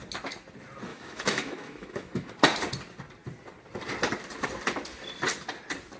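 Cardboard box and plastic packaging being handled as a 10-inch Funko Pop is lifted out: uneven knocks, scrapes and rustles, with a sharp knock near the end as the box tips over.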